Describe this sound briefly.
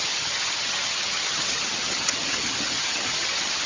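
Rainforest ambience: a steady, even rain-like hiss, with a faint high steady tone and a few soft knocks and rustles.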